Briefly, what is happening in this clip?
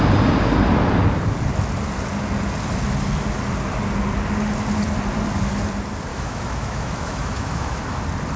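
Tram running on street track.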